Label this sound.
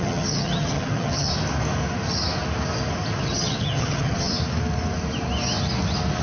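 otter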